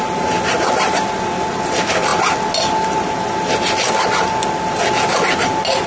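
A knife sawing back and forth through a grilled pork chop, the blade rasping on a plastic chopping board in short runs of strokes every second or so.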